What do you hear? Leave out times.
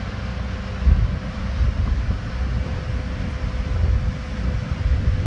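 Wind buffeting the microphone in a heavy, uneven rumble over the steady running of grain trucks and a grain auger, with a faint steady hum underneath.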